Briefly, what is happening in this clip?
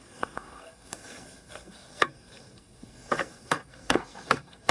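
Knife cutting fat and skin off a raw chicken.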